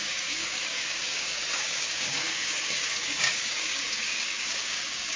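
Food frying in a pan: a steady sizzling hiss with a couple of faint ticks, which cuts off suddenly at the end.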